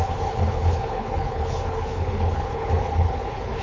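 Eidan 7000 series subway train with Hitachi traction motors running at steady speed, heard from on board. Two held tones hum steadily over a low, pulsing rumble.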